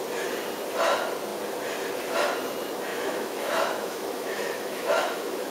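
A person's faint, sharp breaths out, one about every second and a half, exhaling with the effort of each crunch.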